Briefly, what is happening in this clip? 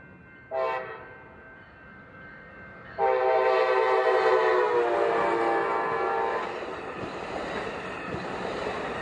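Train horn sounding for a grade crossing.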